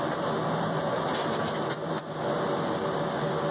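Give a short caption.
MIG welder arc on steel plate, running in long stretches broken by four short pauses.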